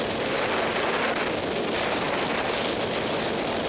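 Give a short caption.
Steady wind rush over a helmet-mounted camera at highway speed, with a 2008 Yamaha R6's inline-four engine running at a constant cruising pitch underneath.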